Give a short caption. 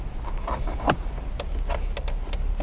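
Plastic trim removal tool scraping and prying at the plastic dashboard trim of a car's centre console, with scattered sharp clicks and creaks as the trim clips are worked. A steady low hum runs underneath.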